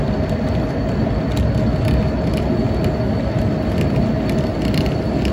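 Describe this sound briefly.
N scale model freight train of tank cars rolling along the track: a steady hum with a patter of small clicks from the wheels on the rails.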